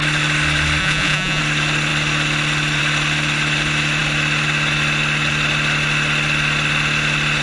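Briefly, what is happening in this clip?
Engine and propeller of a float-equipped hang-glider trike running steadily while taxiing on water, with water and wind hiss.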